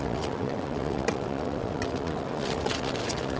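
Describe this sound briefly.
Steady road and engine drone of a car driving at speed, heard inside its cabin, with raindrops ticking on the windshield and roof.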